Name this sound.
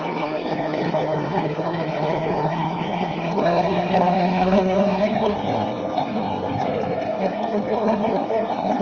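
tractor engine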